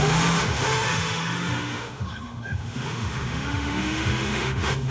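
Monster truck engine revving and running hard, its pitch rising and falling as the throttle is worked, with a lull about two seconds in before it climbs again. Two short knocks near the end.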